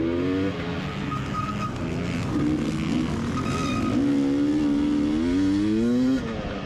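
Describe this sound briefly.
KTM EXC 300 TPI two-stroke enduro engine heard from on the bike, revving hard under acceleration. Its pitch climbs several times and drops back between climbs as the rider works through the gears.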